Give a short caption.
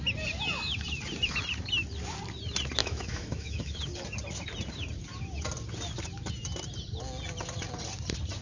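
Young chickens peeping and clucking.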